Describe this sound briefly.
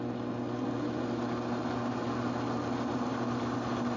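Small wood lathe's motor running steadily at slow speed, with a steady hum, while CA glue is wiped onto a spinning pen blank.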